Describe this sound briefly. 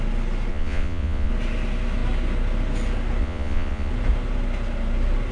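Mercedes-Benz Citaro C2 city bus idling while stopped: a steady low engine rumble with a constant hum.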